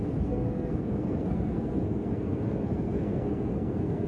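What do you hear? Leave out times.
Airbus A320 cabin noise on approach: the steady roar of the jet engines and rushing air heard from inside the cabin.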